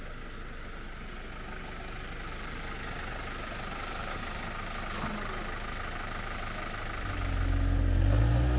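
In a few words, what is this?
telehandler engine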